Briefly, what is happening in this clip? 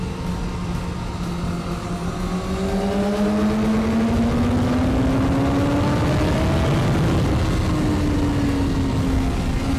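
BMW S1000RR inline-four engine under way, heard from onboard over heavy wind noise.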